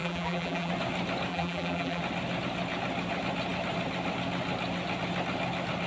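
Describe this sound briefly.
Sawmill engine running steadily, a constant low hum over a dense hiss.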